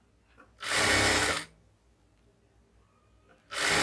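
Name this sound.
sewing machine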